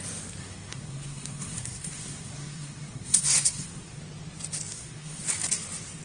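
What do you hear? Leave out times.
Fingers rubbing and handling a freshly dug, dirt-covered coin close to the microphone: a few short scratchy rustles over a steady low hum.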